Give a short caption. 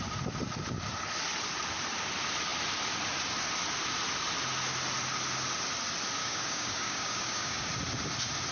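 Hino cargo truck's diesel engine running at a low, steady idle-like hum, over the constant rush of a waterfall.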